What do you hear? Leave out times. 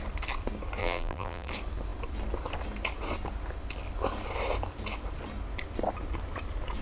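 Close-up eating sounds: a person slurping and chewing spicy instant noodles, with many short wet clicks and crunchy bites, over a steady low hum.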